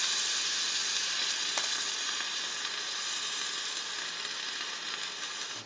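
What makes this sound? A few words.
water sizzling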